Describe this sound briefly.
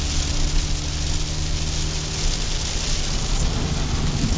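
Heavy rain hitting a car's roof and windshield, heard from inside the cabin, with a steady low hum from the car underneath.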